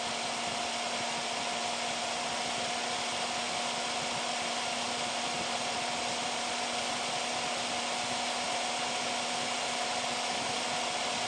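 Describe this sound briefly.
Dell Dimension E521's large BTX CPU cooling fan running fast under full CPU load: a loud, steady rush of air with a humming whine. Its pitch creeps slowly upward as the fan speeds up to cool the CPU.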